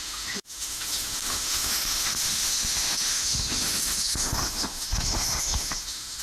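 Sausage frying in oil in a pan: a steady sizzle with crackling pops. It cuts out sharply about half a second in and comes back louder.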